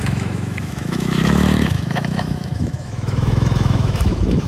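A motor vehicle's engine running, rising in pitch and level about one and a half seconds in and swelling again near the end.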